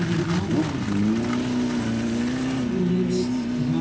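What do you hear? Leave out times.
A lightweight open-wheeled Seven-style sports car's engine revving hard up and down, over and over, as it is driven through a tight cone slalom. Its pitch climbs and falls with each burst of throttle and lift between the gates.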